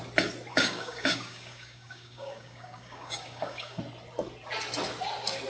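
Kitchen knife knocking against a plastic cutting board while a rock bream is filleted. A loud knock comes right at the start, then three more about half a second apart. After that come quieter scrapes and light knocks as the fish is handled on the board.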